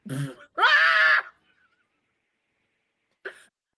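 A woman laughing: a short low chuckle, then a loud, high-pitched squeal of laughter about a second in that soon stops.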